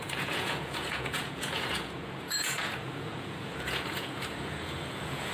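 Ice cubes clinking as metal tongs pick them from a steel bowl and drop them into a glass: a run of light clicks, with a sharper double clink about two and a half seconds in and another near the end.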